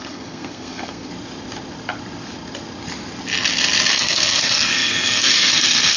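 Yellow toy power drill running against a plastic toy helicopter, starting about halfway through and staying loud to the end. Before it, a few light plastic clicks and taps from handling the toys.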